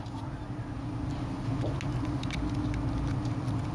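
A steady low hum, growing slightly louder, with a few faint light clicks as the cracked phone is handled.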